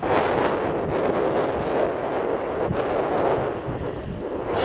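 Wind rushing over the microphone of a rider moving on a Onewheel electric skateboard: a steady rush that sets in about half a second in, with a brighter hiss shortly before the end.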